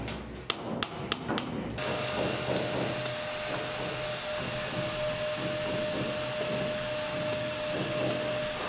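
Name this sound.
hammer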